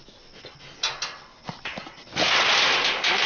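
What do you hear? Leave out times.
Wire hog trap rattling and scraping as its stuck door is worked open with a live hog inside.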